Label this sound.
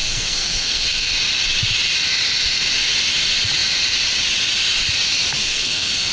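hiss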